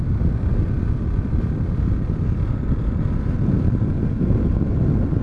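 Steady wind rush on the camera microphone of a moving motorcycle, with the engine running evenly underneath.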